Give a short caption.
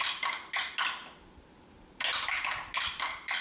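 Kitchen tongs clacking in four quick runs of sharp clicks, six to eight clicks in each run.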